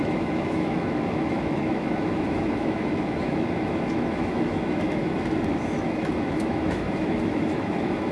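Steady hum and rumble inside the cabin of a Boeing 737-800 taxiing, its CFM56 engines running at idle with the wheels rolling over the taxiway, a few faint ticks now and then.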